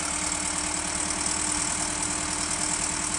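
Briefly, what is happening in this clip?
Diesel engines of a Schwing truck-mounted concrete pump and a transit mixer feeding it, running steadily at a constant speed while concrete is pumped.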